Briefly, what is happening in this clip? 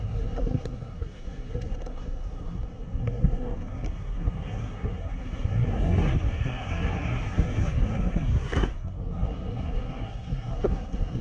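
Hobie Cat 16 catamaran sailing fast: a steady rush of water along the hulls and wind buffeting the microphone, broken a few times by sudden loud hits as the boat meets waves.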